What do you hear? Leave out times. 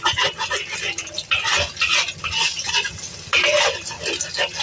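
A metal spatula scraping and knocking against a wok as frying eggs are pushed and broken up, in irregular quick strokes over the sizzle of hot oil.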